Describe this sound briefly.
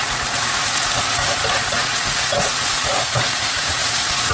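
Chicken pieces sizzling in a frying pan, with a steady hiss of frying under frequent taps and scrapes of a spatula stirring them against the pan.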